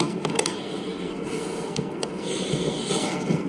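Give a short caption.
Irregular small clicks and taps of a screwdriver and hard plastic parts being handled among wiring connectors on a motorcycle.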